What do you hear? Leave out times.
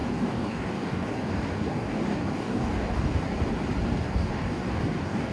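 Steady rushing noise, with nothing standing out of it.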